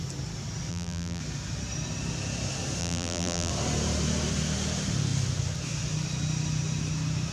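Steady low engine rumble like a motor vehicle running, swelling a little in the middle and easing off near the end.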